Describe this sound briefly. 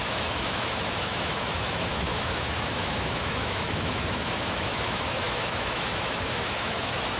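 Steady heavy rain falling.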